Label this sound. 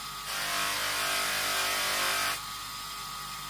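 buffing wheel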